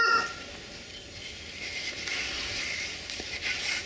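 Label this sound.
mower engine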